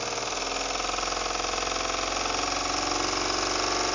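Bowman-Bryant BM twin-cylinder valveless model marine steam engine running fast on steam, a rapid, even clatter like a little sewing machine. It gets gradually louder as more steam is fed to it.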